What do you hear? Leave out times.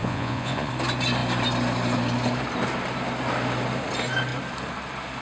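Liebherr R 916 crawler excavator's diesel engine running steadily.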